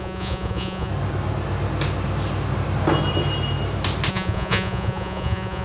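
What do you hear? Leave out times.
Realme 1 smartphone casing being pried open by hand, giving a few sharp clicks as its clips let go.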